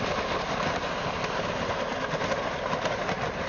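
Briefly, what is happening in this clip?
Riding lawn mower engine running as a television set is dragged over a gravel driveway behind it: a loud crunching, crackling scrape of stones that starts suddenly and slowly fades as the mower moves away.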